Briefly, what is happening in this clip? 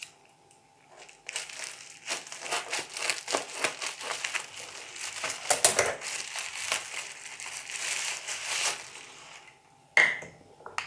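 Bubble wrap crinkling and crackling as a wrapped cup is unpacked by hand, in irregular stretches with short pauses.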